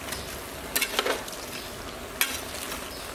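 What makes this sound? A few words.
stirring ladle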